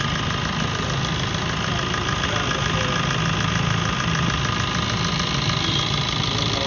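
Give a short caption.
Suzuki DDiS 1.3 L four-cylinder common-rail turbo-diesel idling steadily with a fast, even diesel clatter.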